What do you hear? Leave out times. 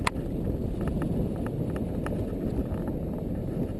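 ATV riding on a snowy track, heard through a camera mounted on the machine: a steady low rumble of engine and tyres, with sharp knocks and clicks scattered throughout.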